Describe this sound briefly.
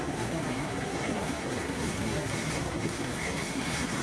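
Steady running noise of a moving vehicle.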